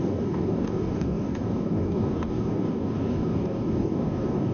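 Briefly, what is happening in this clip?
Cabin noise of a Lisunov Li-2 on the ground after landing: its nine-cylinder radial engines running at low power, a loud steady drone with a faint steady whine above it and occasional light clicks.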